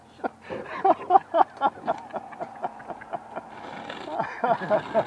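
A quick run of sharp knocks or taps, about three a second, with indistinct voices in between.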